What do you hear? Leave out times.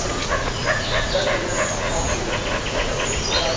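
Outdoor forest ambience with many short bird chirps and calls scattered throughout.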